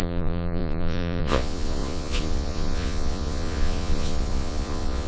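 City bus running on the road, heard from inside: a steady engine and road rumble with a constant low hum, broken by three short, sharp clicks in the first two and a half seconds.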